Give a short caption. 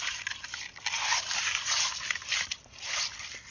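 Water sloshing and splashing in a clay pot as a hand rubs and turns carp pieces being washed with rock salt and turmeric. It comes in bursts with a few short pauses.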